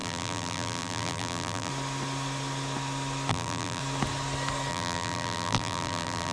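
Steady machine drone with a low hum, like fans running, and a few short sharp clicks and taps from about three and a half seconds in as fingers handle the cardboard graphics-card box.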